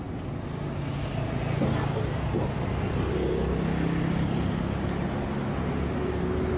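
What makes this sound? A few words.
road traffic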